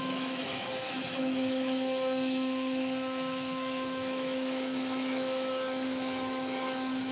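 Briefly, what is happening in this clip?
CNC router spindle running with a steady whine while its bit carves a relief into a solid-wood door panel, the cutting adding a hiss.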